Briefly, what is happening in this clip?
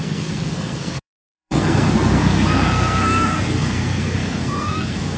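Steady low engine hum, like vehicles running or passing.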